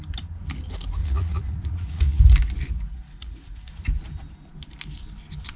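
Small sharp clicks and taps of a screwdriver and parts on an opened iPhone XR being handled on a rubber work mat, with a dull knock a little under two and a half seconds in.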